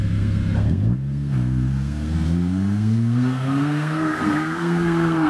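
The ZAZ 968M off-roader's 2.5-litre ZMZ-405 petrol engine revving hard as it pushes through deep mud: the pitch dips about a second in, then climbs steadily for several seconds. In the second half a hiss from the churning tyres joins in.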